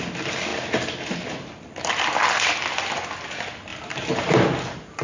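Plastic detergent packets rustling and crinkling as they are handled and packed into a plastic storage drawer, with a few light clicks and a sharp knock about four and a half seconds in.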